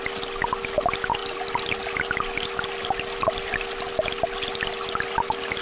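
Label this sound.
water drips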